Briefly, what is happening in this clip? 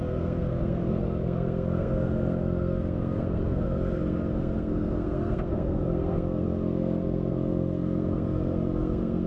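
Motorcycle engine running at a steady cruising speed, its pitch holding almost level, with wind rumble on the microphone.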